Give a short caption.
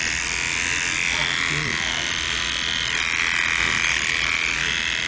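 Electric hair trimmer buzzing steadily as it edges a hairline, its tone wavering slightly.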